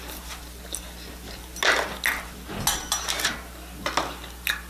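A person chewing crunchy tortilla chips close to the microphone. There are a few sharp crunches and mouth clicks from about two seconds in, over a steady low hum.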